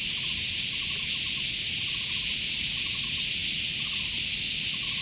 Changbin Township, Taiwan - Cicadas sound
Cicadas sound, Frogs sound, Birds singing, Traffic Sound
Zoom H2n MS+XY